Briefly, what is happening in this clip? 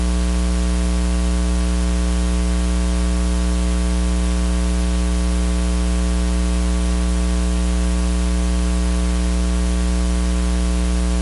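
Steady electrical mains hum with its overtones under a constant hiss, unchanging throughout; no singing or instruments are heard.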